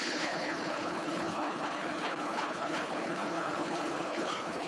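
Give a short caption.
Steady industrial noise of a soil-washing and slurry-dewatering plant: slurry rushing through pipes and tanks over running machinery.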